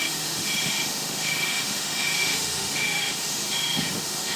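Forklift warning beeper sounding a steady two-tone beep about once every three-quarters of a second, over the forklift's engine running. A single knock about four seconds in.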